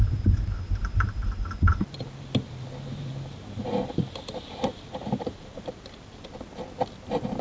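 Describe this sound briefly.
Hand work on a BMW M54 engine's water pump pulley.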